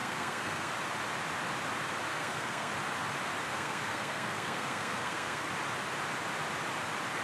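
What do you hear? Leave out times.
Steady rush of flowing river water, an even noise that stays at one level throughout.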